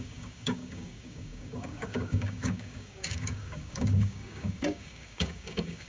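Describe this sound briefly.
Scattered faint clicks and taps of plastic parts being handled as the hotend and nozzle are refitted on a 3D printer's toolhead. The clicks come at irregular intervals.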